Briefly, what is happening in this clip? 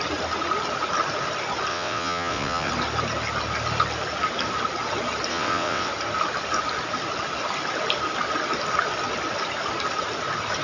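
River water rushing over rocks and shallow rapids.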